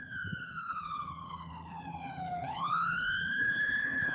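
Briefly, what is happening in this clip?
Fire engine siren wailing.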